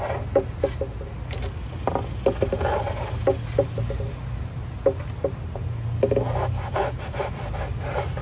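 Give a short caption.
A knife sawing through a stingray wing on a plastic cutting board: irregular clusters of short clicking and scraping strokes as the blade crunches through the wing's cartilage and knocks on the board, over a low steady hum.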